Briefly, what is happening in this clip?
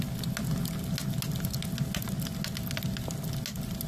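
Split logs burning in the firebox of a Chofu wood-and-kerosene bath boiler: irregular sharp crackles and pops over a steady low rumble.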